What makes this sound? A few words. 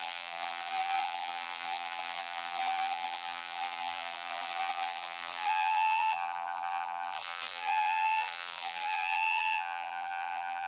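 RC car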